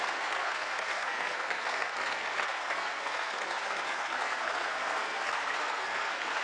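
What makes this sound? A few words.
applause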